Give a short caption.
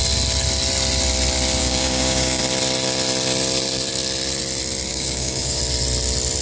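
Miniature live-steam traction engine running under its own steam, its little cylinder giving a fast, buzzing exhaust beat over a steady hiss of steam. The pitch of the buzz sags and picks up again a couple of times as its speed varies.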